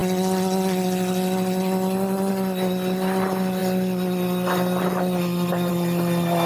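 Multirotor drone's motors and propellers humming at a steady pitch, heard from the camera on board, with a few brief rushes of wind noise in the second half.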